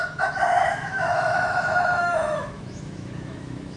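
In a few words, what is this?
rooster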